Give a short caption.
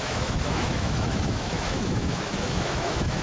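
Water of the Fountain of the Four Rivers splashing into its stone basin, a steady rushing noise, with wind buffeting the microphone.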